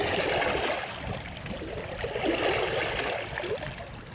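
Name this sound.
waves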